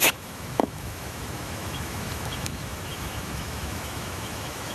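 Two brief scuffs about half a second apart as a person settles onto stone steps, then a steady outdoor background with faint, repeated bird chirps.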